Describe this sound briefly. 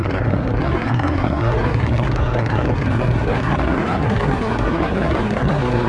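RC foam plane's motor and propeller running, heard loud and close on a camera mounted on the plane, with heavy wind rush on the microphone. The steady hum drops out briefly a few times.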